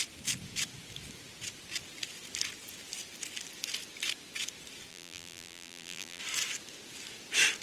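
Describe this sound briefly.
Baked clay crust being cracked and crumbled off a clay-baked piece of meat by gloved hands: irregular sharp crackles and clicks.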